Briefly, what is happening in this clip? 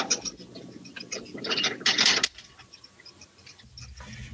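Metal oven rack and baking sheet rattling and scraping.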